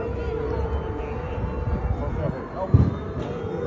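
City street ambience: unclear voices of passers-by talking over a steady background of traffic and street noise, with one short thump about three seconds in.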